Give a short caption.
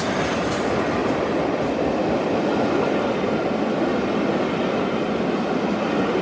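GWR Castle class 4-6-0 steam locomotive 'Clun Castle' and its passenger coaches running through a station.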